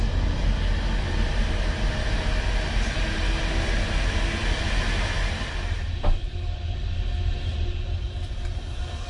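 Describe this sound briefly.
Rumble of the ÖBB Nightjet sleeping train rolling out of a station, heard from inside the car, with a steady hiss above the low rumble.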